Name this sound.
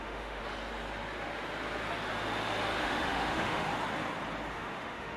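car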